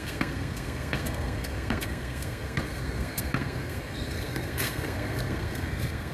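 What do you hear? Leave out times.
Basketball bouncing on a hard outdoor court as a player dribbles.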